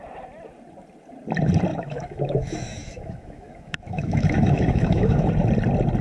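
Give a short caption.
Scuba diver breathing through a regulator underwater, about five breaths: each a bubbling rumble of exhaled air and a short hiss as the regulator delivers air on the inhale.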